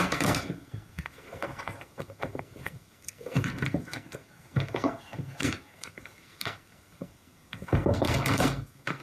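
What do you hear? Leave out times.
Plastic electrical fittings and cables being handled and plugged together on a table: irregular clicks, knocks and rustles in short clusters.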